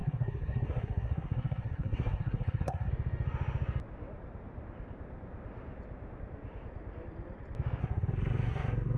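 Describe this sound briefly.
Motorcycle engine running at low speed with a steady low rumble, plus clatter and knocks from a rough, rocky road.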